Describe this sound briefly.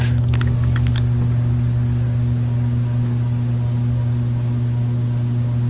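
A steady low electrical hum.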